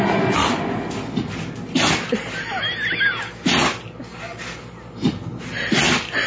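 A dog sneezing in short, sharp bursts, about four times a second or two apart: play sneezes, the signal that its rough play is friendly.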